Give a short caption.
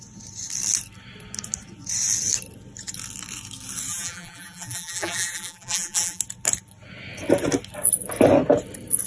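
Hands handling small wooden busy-board cubes with laces and beads: scattered light clicks and knocks of wood and beads, with short bursts of rustling and scraping.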